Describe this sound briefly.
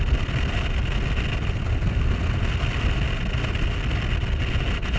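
A bass boat running at speed under its Mercury 150 OptiMax outboard: a steady, loud rush of wind and water with the engine's drone underneath.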